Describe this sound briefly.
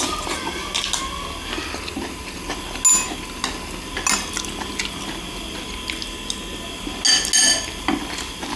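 Metal spoons clinking and scraping against ceramic bowls and a plate during a meal.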